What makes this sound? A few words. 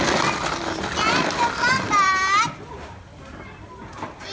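children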